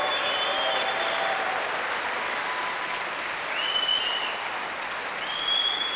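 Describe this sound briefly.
Audience applauding.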